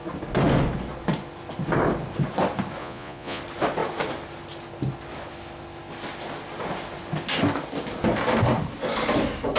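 An apartment door being handled, opened and shut, giving a series of knocks and clicks. The loudest come about half a second in and again near the end.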